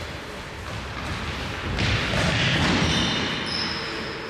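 Futsal match play in an echoing sports hall: the ball thuds off feet and the wooden floor, loudest about two seconds in. Players' indoor shoes squeak briefly on the floor in the second half.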